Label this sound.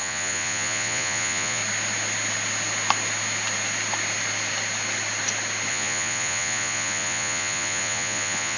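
ducted fan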